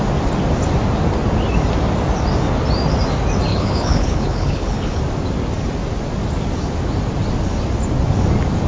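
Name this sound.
birds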